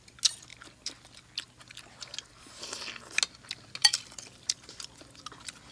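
Eating at a table: spoons and forks clicking against bowls and plates in scattered sharp ticks, with soft chewing between them.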